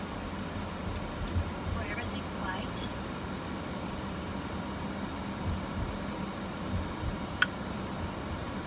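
Steady low rumble of road and engine noise heard from inside a moving car's cabin, with a single sharp click about seven seconds in.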